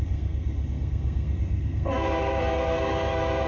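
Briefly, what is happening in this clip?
Freight train's diesel locomotives approaching, a low rumble that grows steadily louder. The lead locomotive's air horn sounds two long blasts of several tones at once.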